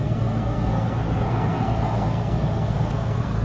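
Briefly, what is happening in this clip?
Steady low mechanical hum of a running motor over even background noise.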